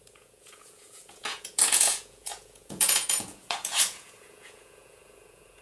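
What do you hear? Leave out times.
Needle and thread being worked through a paper signature and cover spine in hand bookbinding: light clicks and paper rustles.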